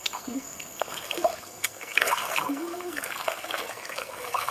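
Water splashing and lapping around a person wading through a shallow river, with irregular small splashes that pick up about two seconds in. A single short low call sounds briefly near the middle.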